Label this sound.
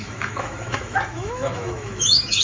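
lovebird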